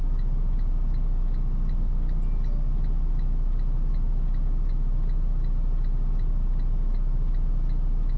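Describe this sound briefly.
Semi truck's diesel engine idling steadily, heard from inside the cab as an even low rumble, with a faint regular ticking over it.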